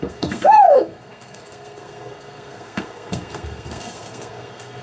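A man coughing after a large dab hit: a harsh cough at the start, then a strained cough about half a second in whose pitch rises and falls. It is quiet after that, with a few faint clicks as the electric dab rig is handled.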